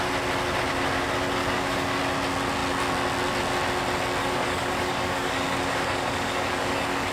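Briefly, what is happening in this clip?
Scania R730's 16-litre V8 diesel engine idling steadily.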